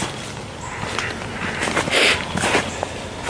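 Footsteps crunching and shuffling through dry fallen leaves on a steep dirt slope, with a louder rustle a little past halfway.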